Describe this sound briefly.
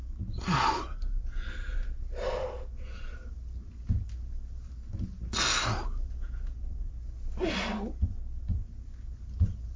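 A man breathing hard during pull-ups on a wall-mounted chin-up bar.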